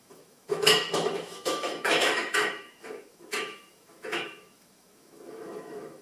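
A burst of metallic clattering and clinking: a run of sharp knocks with a ringing tone, starting about half a second in and going on for about four seconds, then fainter rattling near the end.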